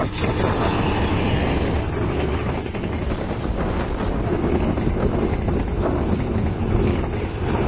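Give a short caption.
Diesel-hauled passenger train passing close by at speed.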